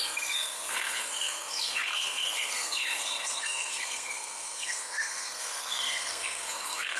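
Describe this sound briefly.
Many small birds chirping with short, quick, falling notes over a steady outdoor hiss.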